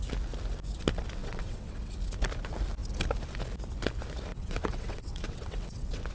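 Soft, air-dried reformed gym chalk squeezed and crumbled by hand into powder: irregular soft crunching and crackling with small snaps.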